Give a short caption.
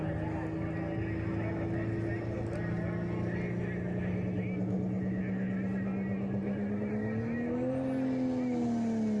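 Cummins turbo-diesel in a Dodge Ram pickup pulling a sled at full throttle under heavy load.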